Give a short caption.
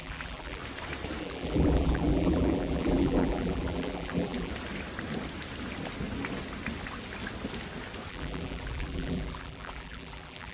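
Steady rain with rolls of thunder.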